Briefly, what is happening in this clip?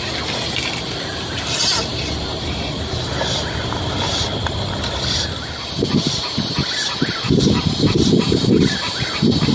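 Outdoor pond-bank ambience with a steady high-pitched drone, typical of an evening insect chorus.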